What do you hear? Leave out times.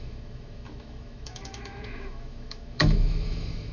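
Computer keyboard and mouse being used: scattered sharp clicks.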